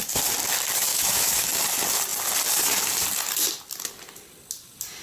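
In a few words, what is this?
plastic bag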